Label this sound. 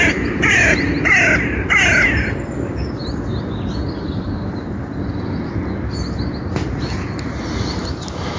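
crow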